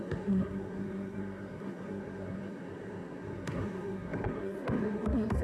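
Steady low electrical hum. Over it come a few sharp clicks, with a cluster of mouse clicks and computer keyboard keystrokes near the end.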